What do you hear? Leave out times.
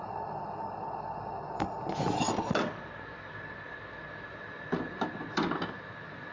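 Metal clinks and knocks of an espresso machine's portafilter being handled and fitted into the group head.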